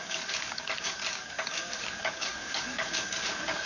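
Miniature live-steam locomotive hissing steadily with a faint thin whistle-like tone, while irregular light metallic clicks and taps come from hands working on it, two to four a second.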